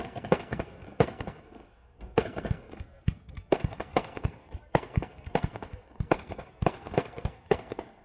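Consumer multi-shot firework cake (Hot Fireworks' Show Starter) firing shot after shot: a rapid string of sharp bangs, about two to three a second, as the shells launch and break overhead.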